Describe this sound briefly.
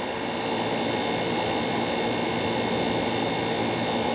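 1971 McGraw Edison Thomas Edison 6000 BTU window air conditioner running on cool: the fan blowing air over a steady compressor hum. The compressor runs smoothly and really quiet on its new mounts.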